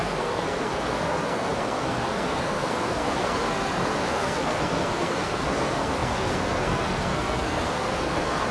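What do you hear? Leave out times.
Heavy rain falling in a steady, dense hiss that does not let up.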